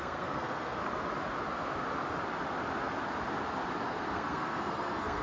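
Waterfall and the rocky stream below it rushing, a steady wash of water noise that gets a little louder over the few seconds.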